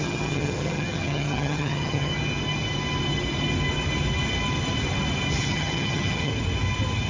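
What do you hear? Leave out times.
A train moving through the station.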